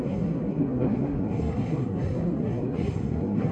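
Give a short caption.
Running noise heard inside an E231-series electric commuter train: a steady rumble of wheels on rail.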